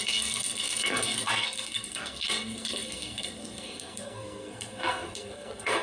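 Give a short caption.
Whole spices tipped into hot oil in an aluminium pressure cooker, frying as the first tempering step.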